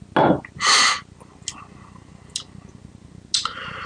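Mouth sounds of someone tasting a sip of double IPA: a sharp smack and a breathy exhale in the first second, then a few faint clicks of the lips and tongue.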